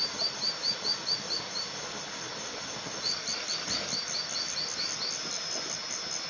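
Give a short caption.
Insects chirping in rapid trills.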